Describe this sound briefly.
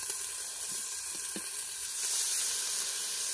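Pork ribs sizzling steadily under a steel dome on a hot Blackstone flat-top griddle.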